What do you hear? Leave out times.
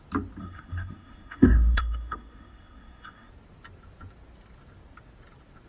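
A few sharp knocks and clicks.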